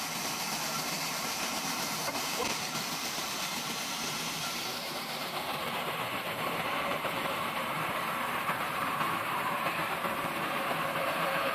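Large band saw running with a steady hiss as a thick wooden slab is fed through the blade and ripped lengthwise.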